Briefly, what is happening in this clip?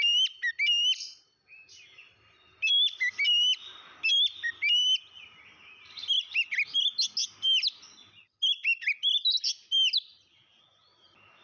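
A male Oriental magpie-robin singing: phrases of quick, sweeping whistled notes, one burst after another with short pauses between.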